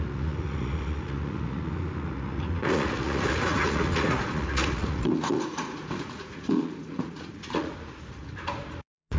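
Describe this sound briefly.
Building demolition: debris crashing and breaking away in repeated loud crashes over a steady low rumble.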